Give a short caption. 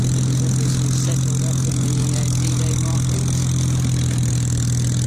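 Vintage piston-engined fighter aircraft engines running loudly at close range, a steady deep note.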